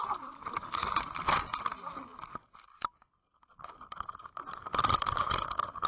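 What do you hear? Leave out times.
Water sloshing and splashing against an underwater camera bobbing at the surface, with a dense clatter of knocks on its housing over a steady hum.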